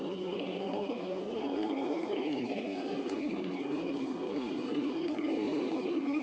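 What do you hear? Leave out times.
Simulated engine sound from the KY RC sound kit fitted to a Double Eagle 1/8-scale Land Rover RC crawler, played through the kit's speaker. It holds a steady idle and revs up and back down with the throttle several times.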